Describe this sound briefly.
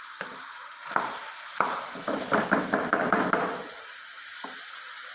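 Potato and cauliflower pieces frying in a metal pan with a steady sizzle, while a wooden spoon stirs them, scraping and knocking against the pan.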